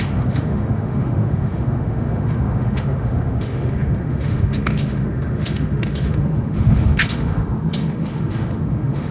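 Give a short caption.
Footsteps and small clicks of a handheld phone while walking on pavement, over a steady low rumble.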